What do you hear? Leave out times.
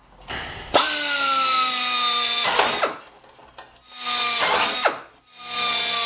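Power drill running in five bursts, drilling holes in an aluminium engine baffle.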